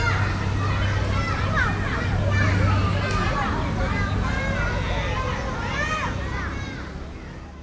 Nangang Park, Taipei - Kindergarten field trip
Kindergarten field trip, Rode NT4+Zoom H4n
6 March 2012, ~14:00